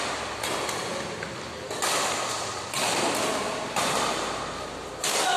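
Badminton rackets striking a shuttlecock in a fast rally: six sharp smacks, about one a second, each echoing in a large sports hall. Near the end a loud held high-pitched tone rings out over the play.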